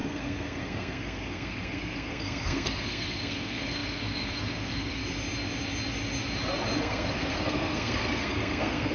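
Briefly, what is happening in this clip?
Anderson Stratos WFD CNC router running a program.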